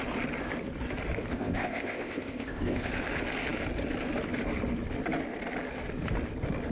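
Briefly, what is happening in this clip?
Mountain bike riding along a dirt singletrack: a steady rolling noise from the tyres on the trail, with frequent short knocks and rattles from the bike over bumps.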